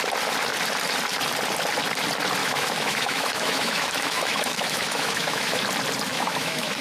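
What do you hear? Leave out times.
Whole turkey lowered into 350-degree oil in a deep-fryer pot.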